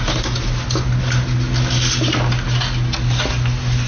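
Cut cardstock pieces rustling and tapping faintly as they are picked up and handled on a tabletop, over a steady low hum.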